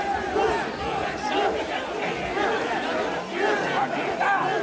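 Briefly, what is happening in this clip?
Dense crowd of mikoshi bearers, many men's voices shouting and calling over one another without a break as they jostle the portable shrine.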